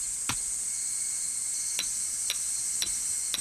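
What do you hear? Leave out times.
A hammer striking a tent peg to drive it into the ground: two blows, a pause.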